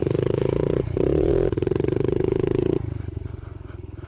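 Honda CRF70 pit bike's small four-stroke single-cylinder engine running hard under throttle, with a brief break about a second in. About three seconds in it eases off and drops to a quieter, lower run.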